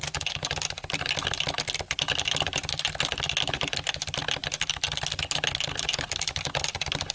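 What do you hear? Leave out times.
Fast touch-typing on a Happy Hacking Keyboard Professional 2 with 45 g Topre rubber-dome switches, stock plastic case and keycaps, the keyboard set on a towel: a dense, even stream of key presses.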